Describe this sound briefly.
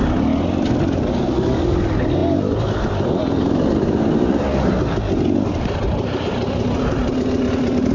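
Dirt bike engine revving up and down in short bursts at low speed as the bike is picked over rocks.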